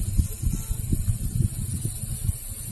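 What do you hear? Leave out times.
Wind buffeting the microphone in uneven gusts.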